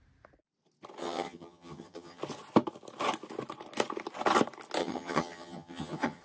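Shipping package being torn open by hand: irregular tearing and crinkling of packaging with many sharp crackles, starting a little under a second in.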